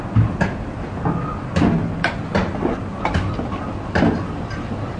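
Light clinks and taps of metal cookware being handled, about seven separate knocks at uneven intervals, the sharpest a little past two seconds in and another just past four seconds.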